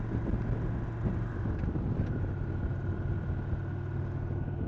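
Victory Cross Roads Classic LE's 1700 cc V-twin engine running steadily as the motorcycle cruises along the road, with wind rushing past. The sound cuts off abruptly near the end.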